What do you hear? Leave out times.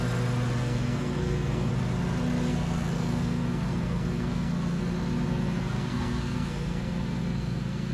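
Lawn mower engine running steadily at an even speed.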